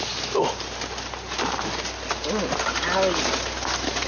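Leaves and twigs rustling and snapping, with scattered footsteps, as someone pushes through dense overgrown vines and brush.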